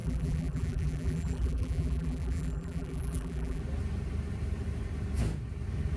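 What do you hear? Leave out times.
Cabin noise inside a moving marshrutka minibus.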